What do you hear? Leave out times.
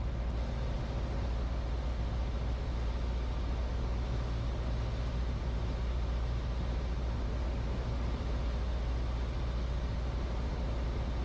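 Piper Warrior's four-cylinder Lycoming engine and propeller droning steadily, heard inside the cockpit.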